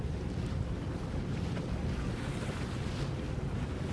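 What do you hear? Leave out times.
Boat engine running steadily under water and wave noise, with wind on the microphone.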